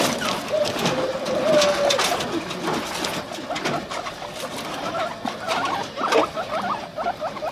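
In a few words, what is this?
guinea pig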